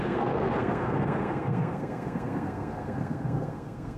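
Thunder rumbling over steady rain, slowly dying away.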